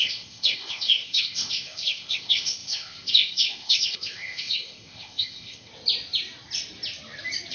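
Birds chirping: a dense run of short, high chirps that each slide downward, several a second, some overlapping.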